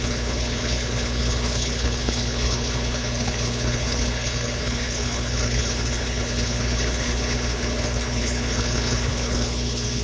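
Steady electrical mains hum with several fixed tones, unchanging throughout, with two faint ticks about two and three and a half seconds in.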